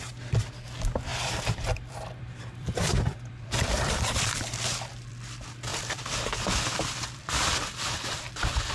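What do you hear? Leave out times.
A boxed set of aluminum valve covers being unpacked by hand: packaging torn and crinkled, with irregular scrapes and knocks as the parts are handled.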